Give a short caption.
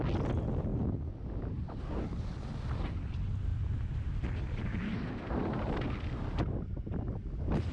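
Wind buffeting the microphone of a speedflying pilot's body-mounted camera in flight.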